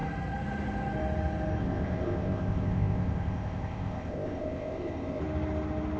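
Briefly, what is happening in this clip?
Bombardier ALP-45DP dual-mode locomotive running on its diesel engines, rumbling steadily and fading slowly as the train pulls away, with a few steady tones coming and going over the rumble.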